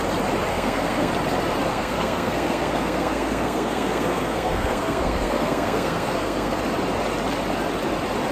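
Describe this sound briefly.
Shallow river rushing steadily over a rocky bed, riffling past the bank.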